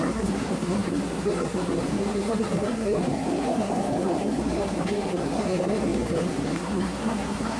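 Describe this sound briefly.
Aquarium filtration running in a fish room: steady trickling and bubbling water from the tanks' filters, over a low steady hum.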